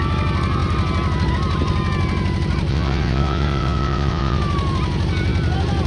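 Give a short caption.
Motorboat engine running with a steady low hum.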